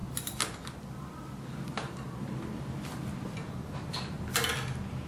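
13 mm ratchet wrench tightening the centre bolt of an electric wheelchair's hub motor: scattered, irregular clicks and small metal taps, the loudest near the end, over a steady low hum.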